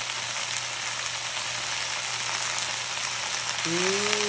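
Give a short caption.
Chinese kangkong (water spinach) frying in a wok over garlic and onion: a steady sizzle.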